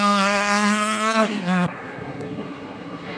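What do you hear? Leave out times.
Small rally car engines revving hard through the gears, the pitch climbing and dropping at each gear change, again and again.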